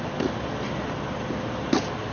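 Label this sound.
engine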